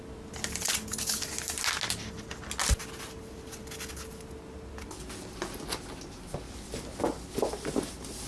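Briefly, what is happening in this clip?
Unboxing sounds.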